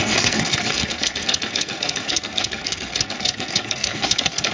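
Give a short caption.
Antique single-cylinder stationary gas engines with big flywheels running, a quick, even rhythmic beat of sharp clicks and exhaust chuffs.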